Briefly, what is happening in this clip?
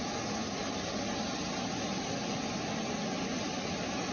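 Floodwater cascading down a subway station stairway and rushing across the flooded floor: a steady roar of water.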